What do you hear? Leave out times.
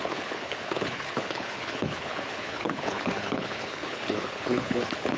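Steady rain falling on wet rocks and leaves, with many separate drops ticking sharply close by.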